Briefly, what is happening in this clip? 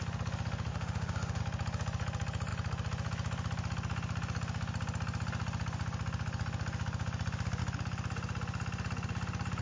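Walk-behind two-wheel hand tractor's single-cylinder diesel engine running steadily under load as it pulls a plough with iron cage wheels through wet paddy mud.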